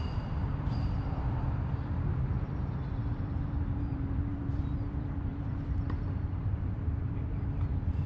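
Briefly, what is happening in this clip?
Tennis balls struck by racquets on a hard court, heard as scattered sharp pops over a continuous low rumble.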